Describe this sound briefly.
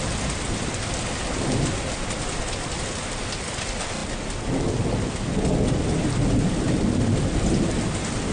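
Heavy rain pattering steadily on wet tarmac.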